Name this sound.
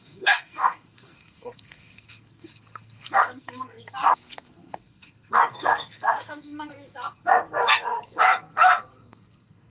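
dog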